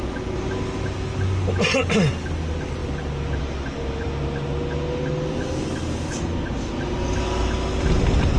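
Inside a slowly driving car: steady engine and tyre hum. A short, loud, wavering sound comes about one and a half seconds in, and a low rumble swells near the end.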